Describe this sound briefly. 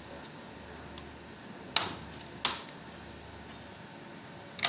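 Plastic snap clips of an Asus X554L laptop case clicking and cracking as the keyboard deck is pried away from the base along its edges: scattered sharp clicks and snaps.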